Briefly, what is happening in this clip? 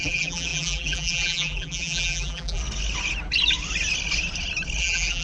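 Budgerigars chirping: a dense, high-pitched chatter of many short calls.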